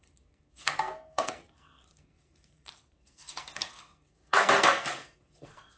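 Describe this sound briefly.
Thin metal sheets and tin foil handled and stacked on a table, rattling and crinkling in a few short bursts.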